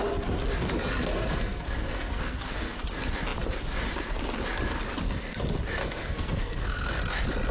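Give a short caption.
Rockrider XC 900 mountain bike ridden along a rough forest singletrack: constant tyre rumble and wind buffeting on the action camera's microphone, with frequent rattles and knocks from the bike over bumps.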